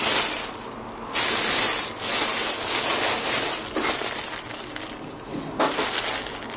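Plastic bags crinkling and rustling as they are handled: a clear bag of dried lavender buds is lifted from a yellow plastic carrier bag and squeezed. Sharp crackles come just after the start and again about five and a half seconds in.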